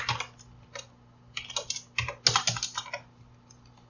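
Typing on a computer keyboard: several quick runs of keystrokes with short pauses between them, stopping about three seconds in.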